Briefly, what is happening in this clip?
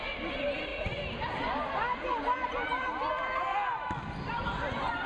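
Several voices calling and shouting over one another during a volleyball rally in a large gymnasium. A volleyball bounces on the hardwood court.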